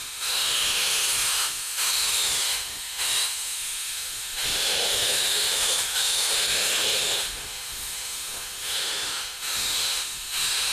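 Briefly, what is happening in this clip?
Bedliner spray gun hissing as it sprays LinerExtreeme spray-on bedliner.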